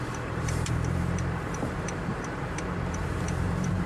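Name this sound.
car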